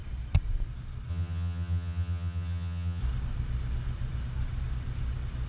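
Steady low engine rumble of a car ferry under way. A sharp click comes just after the start, and a knock about half a second in.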